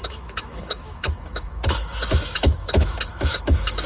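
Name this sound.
turn signal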